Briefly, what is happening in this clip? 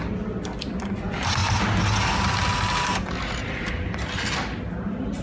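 Corded electric screwdriver driving screws into the metal strap of an LED light fixture.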